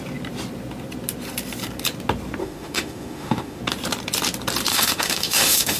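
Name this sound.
foil wrapper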